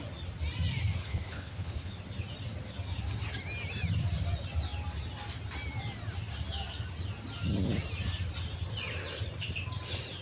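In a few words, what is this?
chicken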